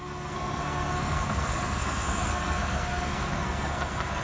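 Car cabin noise while driving: a steady low road rumble with an even hiss over it.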